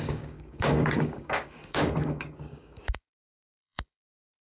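Hammer tapping on an A/C compressor to drive out its stuck clutch coil: a run of sharp metal knocks, about two a second. About three seconds in, the sound cuts out abruptly, with one more click a second later.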